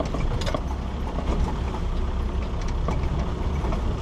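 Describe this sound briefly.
A 4x4 driving slowly along a rough stony track, with a steady low engine and drivetrain rumble and the noise of tyres on gravel.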